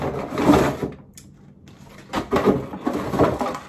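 Rustling and scraping of a cardboard box and the packaged items inside as a hand rummages through it, in two bursts: one in the first second and a longer one from a little past the middle.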